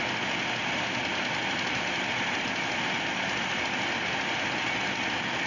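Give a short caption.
Fire apparatus engine running steadily at the scene, an even drone that holds the same level throughout.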